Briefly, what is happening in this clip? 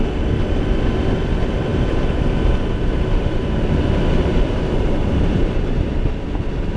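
Vehicle engine running at a steady cruise, with road and wind noise.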